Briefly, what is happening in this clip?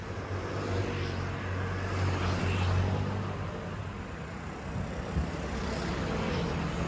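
Street traffic: motor scooters and cars passing, their engines running and accelerating.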